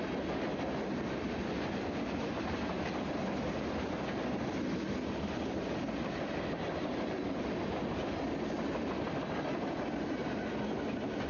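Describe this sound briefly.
Freight train of tank cars and boxcars rolling past, a steady rumble and clatter of steel wheels on rail.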